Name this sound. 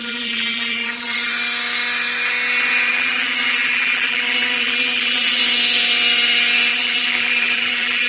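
RC helicopter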